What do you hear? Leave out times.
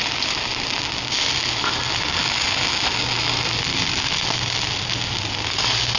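Bacon strips sizzling directly on the glowing embers of a wood fire, with scattered pops and crackles. The sizzle is steady.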